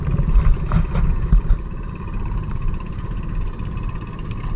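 A small boat engine running steadily at low revs, with a few sharp knocks, the loudest about one and a half seconds in.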